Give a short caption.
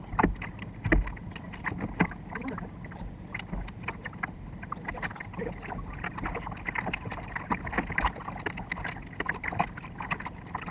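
Water splashing and rushing along the bow of a sailboat under way, with wind on the microphone. The audio is sped up fourfold, so it comes out as a choppy, crackling hiss.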